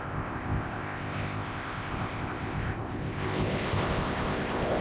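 Landslide: rock and soil sliding down a steep hillside onto the road, a steady rushing noise that grows louder about three and a half seconds in.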